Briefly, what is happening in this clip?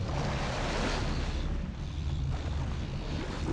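Boat engine running steadily on a sportfishing boat at sea, with wind buffeting the microphone and waves washing along the hull.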